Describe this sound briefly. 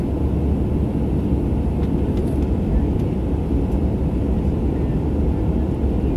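Steady cabin noise of a jet airliner in its climb after takeoff: engine and airflow noise, heaviest in the deep bass and unchanging throughout.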